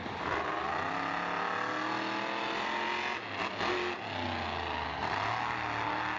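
Monster truck engine revving hard, its pitch climbing and dropping several times as the throttle is worked.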